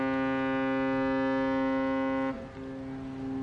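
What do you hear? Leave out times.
Two different cruise ship horns, each sounding three long blasts.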